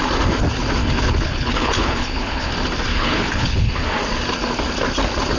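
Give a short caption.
Mountain bike riding down a dirt trail: tyres rumbling over the ground, with irregular knocks and rattles from the bike over bumps.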